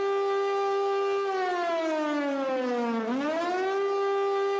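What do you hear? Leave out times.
Hörmann HLS F71 compressed-air high-performance siren, built 1971, sounding the 'Warnung der Bevölkerung' civil-defence warning.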